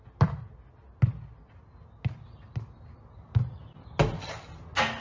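Football being kicked, a sharp thud about once a second, then two louder crashes near the end as the ball strikes the house.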